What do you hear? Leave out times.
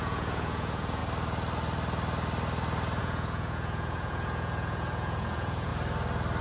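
Small petrol engine of a ride-on lawn mower running steadily, growing gradually louder as it draws nearer.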